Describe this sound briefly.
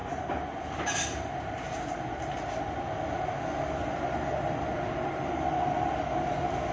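Steady mechanical hum over a low rumble, slowly growing louder.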